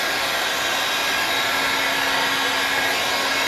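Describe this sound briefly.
Handheld heat gun blowing steadily, a constant rush of air with a faint whine, drying wet sealer on decoupage weave.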